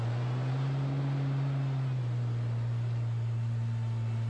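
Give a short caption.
Small aluminium jet boat's 300 Ultra engine.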